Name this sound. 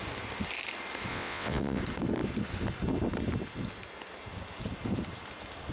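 footsteps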